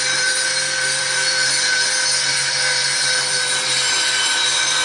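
TIG welding arc on carbon steel pipe with ER70S6 filler wire: a steady buzzing hiss over a low hum, as a fill pass runs at about 150 amps. The hum drops out briefly near the end before picking up again.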